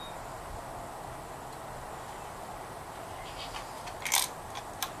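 A few light clicks and a short clatter, from the metal housing of a 1969 VW Beetle speedometer being handled and turned over in the hands. They come about three and a half seconds in, the loudest a quick cluster near the middle of that stretch and one last sharp click just after, over a faint steady hiss.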